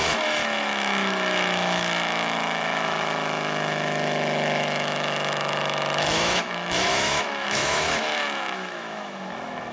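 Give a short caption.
Straight-piped Detroit Diesel 6-71 two-stroke inline-six in a vintage Crown Coach school bus, running loudly at raised revs.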